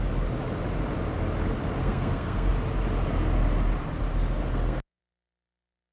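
Electric fan running on its low speed setting, a steady rush of air over a low rumble, while a cardboard sheet is moved in and out in front of it to pulse the airflow. The sound stops suddenly about four and a half seconds in.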